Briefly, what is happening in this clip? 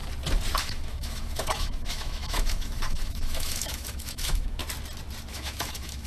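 Plastic shrink-wrap being torn and crinkled off a Panini Select trading-card hobby box, and the cardboard box opened. It comes as irregular crackles and sharp clicks.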